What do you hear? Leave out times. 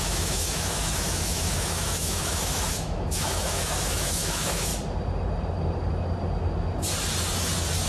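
Compressed-air paint spray gun hissing in long passes while the trigger is held, with short breaks where it is let off.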